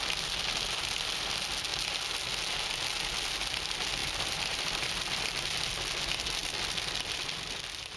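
Heavy rain on a moving car, heard from inside the cabin, over the low rumble of the engine and tyres on the wet road. The sound fades out near the end.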